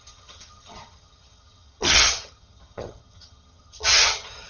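A man breathing hard from the exertion of weighted dips: two forceful exhalations about two seconds apart. A dull low thud about two and a half seconds in.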